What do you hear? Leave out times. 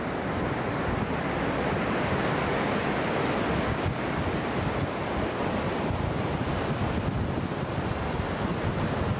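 Ocean surf.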